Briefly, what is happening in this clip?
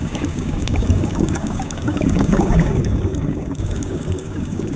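Scuba diver breathing through a regulator underwater.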